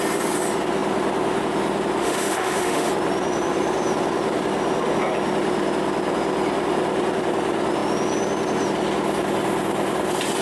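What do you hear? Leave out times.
Ferry's diesel engines and propellers running steadily as the ship pulls away from the quay, a constant low hum over churning water.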